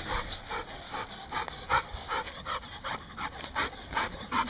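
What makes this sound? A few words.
dog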